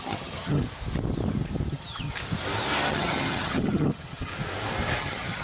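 Wind buffeting a handheld camera's microphone outdoors, low rumbling gusts that swell and drop unevenly.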